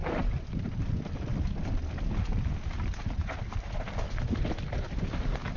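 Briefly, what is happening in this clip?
Mountain bike descending a rocky trail at speed: wind buffeting the camera's microphone over a heavy rumble of tyres on dirt and stones, with frequent rattling clicks and knocks as the bike clatters over rocks.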